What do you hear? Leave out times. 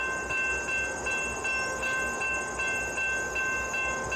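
Railroad crossing warning bell ringing over and over in a quick, even rhythm: the crossing signals are activated for an approaching train.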